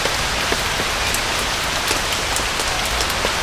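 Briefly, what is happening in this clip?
Light rain falling steadily, with individual drops heard as many small ticks over a low, even rumble.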